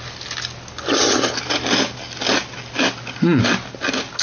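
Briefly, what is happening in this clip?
A person biting into and chewing a mouthful of crunchy Kellogg's Unicorn cereal.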